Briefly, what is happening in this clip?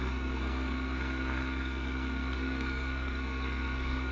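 Kolb Firestar II ultralight's engine and propeller running steadily at an unchanging power setting, with a constant low drone and air rushing past the open cockpit.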